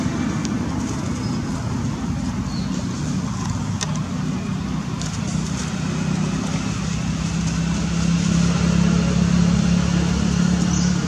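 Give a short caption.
A motor engine running steadily off to one side.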